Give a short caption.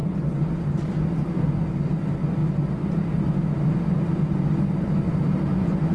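Cabin noise of an Airbus A320-214 taxiing, heard from inside over the wing: the CFM56-5B engines at taxi power give a steady low hum.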